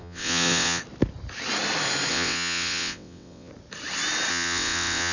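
Ryobi cordless drill running in bursts, spinning a paint-mixer attachment dipped in the water as a makeshift boat propeller. A short burst, a longer one, then a steady run with a high whine from about three and a half seconds in, with a knock between the first two bursts.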